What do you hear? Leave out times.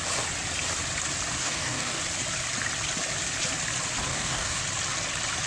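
Steady running and trickling of water from a backyard swimming pool's spa spillover: a continuous, even rush with no change in level.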